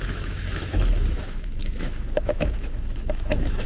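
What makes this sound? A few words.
rustling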